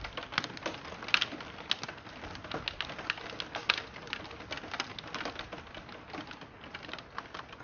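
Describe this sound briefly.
Heavy rain falling, with a dense, irregular stream of sharp ticks from drops striking a hard surface close by. A few brief low rumbles come and go underneath.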